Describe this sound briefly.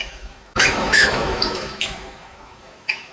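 Budgerigars chirping and chattering in short bursts of quick, high notes.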